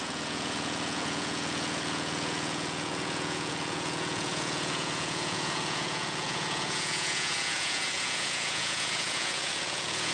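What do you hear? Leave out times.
Engine of a Mobile Dimension portable circular sawmill running steadily.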